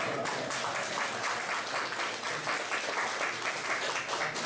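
Audience applauding, a steady clatter of many hands clapping.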